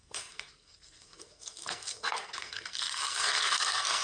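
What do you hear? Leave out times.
A plastic blister pack with a card backing being torn open by hand: a few light clicks.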